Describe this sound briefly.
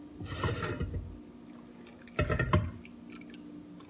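Blanched noodles scooped out of a pot of hot water with a wire spider strainer: water sloshes and drips back into the pot, with a few light clicks of the metal strainer.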